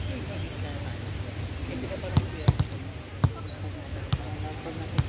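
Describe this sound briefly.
Volleyball being hit and bouncing: a series of separate sharp slaps, irregularly spaced.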